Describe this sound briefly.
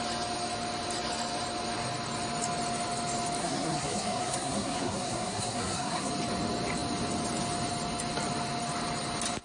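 ALDOOSANLE CNC lathe running and cutting under coolant spray: a steady mechanical hum and hiss with a constant high whine.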